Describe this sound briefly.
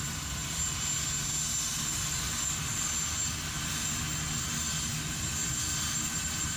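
Medical helicopter running on the ground with its rotors turning, ahead of take-off.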